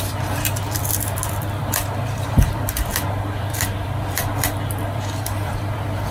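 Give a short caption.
Handling of a crushed, shattered Samsung smartphone: scattered small clicks and crackles of cracked screen glass and the bent frame under the fingers.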